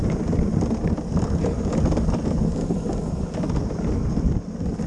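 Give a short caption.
Luge cart's wheels rolling fast over the asphalt track, a steady rumble mixed with wind on the camera microphone.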